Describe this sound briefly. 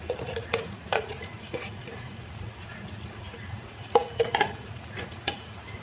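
A metal spatula scraping and tapping in a metal pan as vermicelli pulao is stirred, mixing a final spoon of ghee through the cooked dish. The strokes come in short scattered bunches, over a low steady hum.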